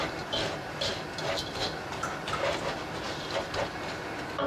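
Wooden spatula scraping and tapping against a nonstick frying pan as it stirs granulated sugar that is starting to melt: irregular light knocks, with one sharper knock near the end.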